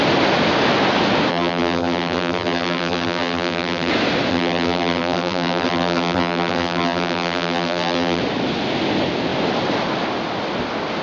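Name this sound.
ocean water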